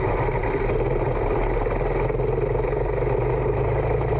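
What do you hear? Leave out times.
Racing kart engine running steadily at racing speed, heard up close from on board the kart as it laps the circuit.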